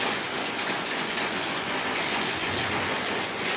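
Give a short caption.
Steady rain falling in a yard and dripping off the edge of a corrugated roof, with a few separate drips.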